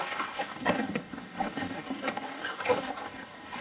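Water splashing and sloshing around a kayak as a swimmer hauls himself onto its stern and shifts his weight, with irregular small splashes and knocks.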